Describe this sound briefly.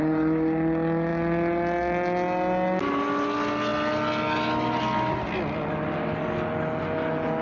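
Race car engines accelerating hard, several at once. Their pitch climbs steadily, drops briefly at each upshift and climbs again.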